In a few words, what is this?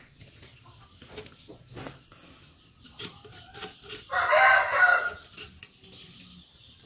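rooster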